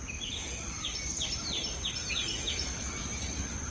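A bird calls a quick series of about seven short falling notes, a few per second, that stop about three seconds in. Behind it are a steady high insect drone and a low outdoor rumble.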